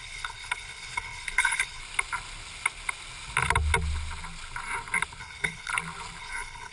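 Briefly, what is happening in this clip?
Water splashing and rushing along a windsurf board under sail, picked up by a camera mounted on the rig, with a low rumble underneath and a few sharp knocks.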